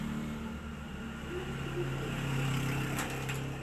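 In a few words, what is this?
vehicle engine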